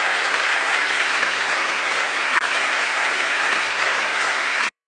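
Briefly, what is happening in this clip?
A large audience applauding steadily.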